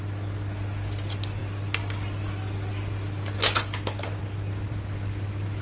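A steady low hum with a few scattered small clicks and taps. The loudest is a quick cluster of clicks about three and a half seconds in.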